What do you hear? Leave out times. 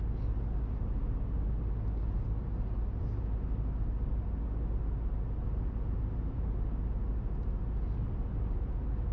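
Steady low rumble of road and engine noise inside a moving car's cabin, even throughout with a few faint ticks.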